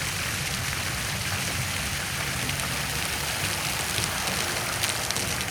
Siemianowice Śląskie, market square, but no market takes place here. Sound of the fountain
(Sony PCM D50)